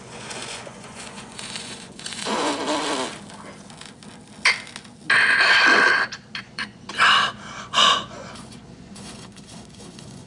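A man groaning and blowing hard, pained breaths while a heated wire brand is pressed into the skin of his chest: a low groan about two and a half seconds in, a long loud hiss of breath about five seconds in, then two short sharp breaths.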